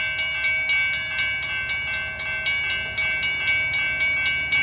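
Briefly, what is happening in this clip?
Westbound Union Pacific grain train approaching behind a GE C44AC-CTE lead locomotive, its multi-note air horn sounding.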